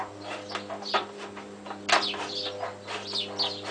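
Hand tin snips cutting sheet metal, a run of short, crisp snips about two to three a second, the loudest about two seconds in, over a steady low hum.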